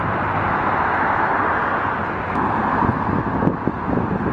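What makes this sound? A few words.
ambient noise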